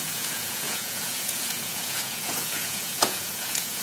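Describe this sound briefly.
Ground spices, onion and coconut-garlic paste sizzling in hot oil in a kadhai as a wooden spatula stirs them together, with a steady frying hiss. A few sharp clicks stand out.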